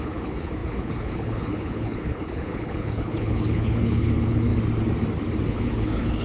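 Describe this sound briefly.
Low steady hum and rumble from a standing CPTM electric train's on-board equipment.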